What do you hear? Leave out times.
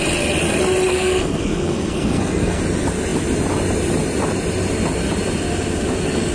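Kalka–Shimla narrow-gauge toy train running along the track: a steady rumble and clatter of wheels on rails.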